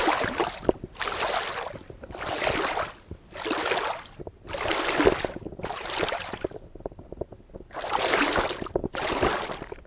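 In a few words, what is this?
water sloshing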